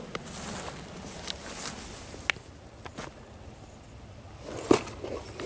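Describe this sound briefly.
Rustling of blackberry bramble leaves and dry forest undergrowth with footsteps, as someone moves through the brambles.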